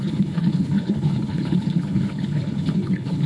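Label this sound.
sound effect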